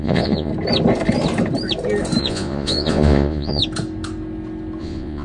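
Newly hatched chick peeping: about seven short, high cheeps, each rising and falling, between a half and three and a half seconds in, over rustling as it shifts among the eggs. A single thump about three seconds in.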